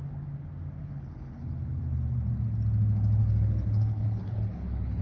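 Low engine rumble of a motor vehicle, building about one and a half seconds in to its loudest around three and a half seconds in, then easing a little.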